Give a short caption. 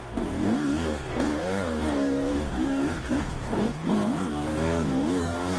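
Husqvarna 350 four-stroke dirt bike's single-cylinder engine revving up and down with the throttle while riding a rutted trail.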